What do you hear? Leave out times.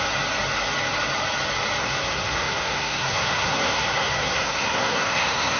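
Handheld hair dryer running steadily, a continuous rush of air with a faint steady hum, blowing on a small dog's wet coat to dry it after a bath.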